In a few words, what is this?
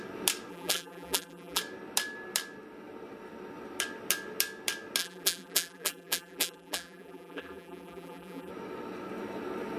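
hammer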